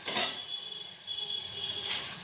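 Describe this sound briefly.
Thick spice masala sizzling in a metal pan while a flat metal spatula stirs and scrapes it, with several sharp clinks of the spatula on the pan that ring briefly. The masala is being sautéed on low flame until the oil separates.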